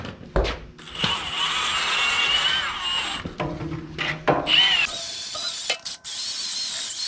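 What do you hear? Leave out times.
Cordless drill spinning a wire brush against a tractor's PTO shaft to clean it up.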